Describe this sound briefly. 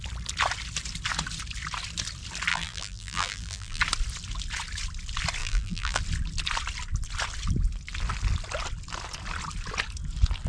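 Hands sloshing and squelching through shallow muddy water.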